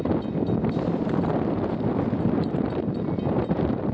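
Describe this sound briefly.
CN freight locomotive's air horn.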